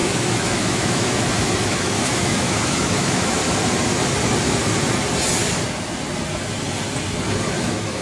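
Steady rushing machine noise of a garment pressing room, with its steam irons and ironing-table equipment running. A short, sharp hiss of steam comes about five and a half seconds in.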